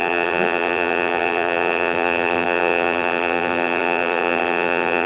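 Sun Joe pressure washer running steadily, its motor holding an even, unchanging whine.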